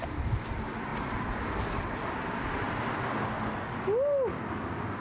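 Steady city street traffic noise. About four seconds in, a brief tone rises and falls once.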